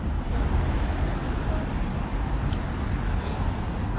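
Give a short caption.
Wind buffeting the bike-mounted camera's microphone in a steady, heavy rumble, with road traffic passing alongside.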